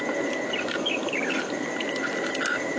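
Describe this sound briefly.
An insect's steady high trill, breaking off briefly now and then, over a steady low rush of creek water, with many small sharp clicks of pearls knocking against each other and against the mussel shell as they are picked out by hand.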